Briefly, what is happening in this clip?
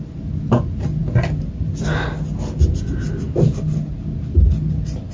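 Graphite pencil scratching faintly on paper as a drawing is shaded.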